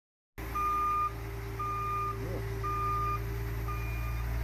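A tipper truck's reversing alarm beeping about once a second over its diesel engine running, as the truck backs along with its tray raised spreading gravel. It starts suddenly about half a second in.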